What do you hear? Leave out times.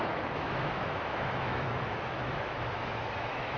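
Boeing 787 Dreamliner's jet engines as the airliner comes in low on final approach and lands.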